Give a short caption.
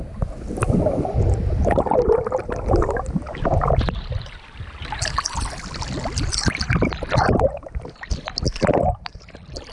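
Water heard through a submerged action camera.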